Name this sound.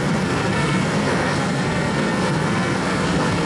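machine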